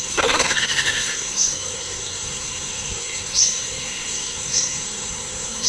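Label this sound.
chirps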